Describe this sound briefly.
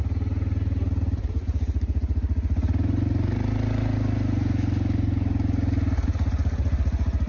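ATV engine running close by as it is ridden.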